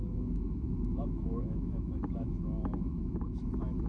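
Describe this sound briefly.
Steady low road and engine rumble of a car being driven, heard from inside the cabin.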